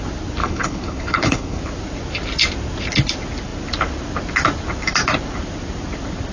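A cat eating from a bowl: faint, irregular little clicks and crunches, a few every second or two.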